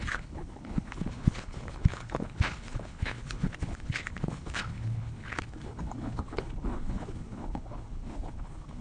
Horse Graze 1
Recording of a horse grazing a grass in a field
animal, chew, chewing, eat, eating, grass, graze, horse